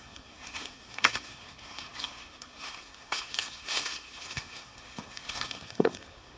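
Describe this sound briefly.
Dry twigs and leaves snapping and crackling as a small fire is lit and fed; irregular sharp cracks over a light hiss.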